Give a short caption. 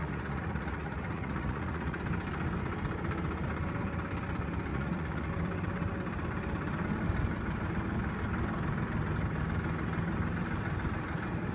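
Tractor's diesel engine running steadily at low speed, heard from the driver's seat beside the upright exhaust stack.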